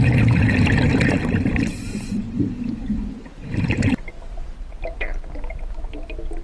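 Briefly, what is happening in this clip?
Scuba diver breathing underwater through a regulator.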